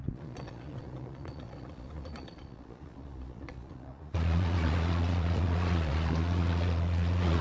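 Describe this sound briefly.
Narrowboat's diesel engine running steadily with a low hum, mixed with outdoor wind noise.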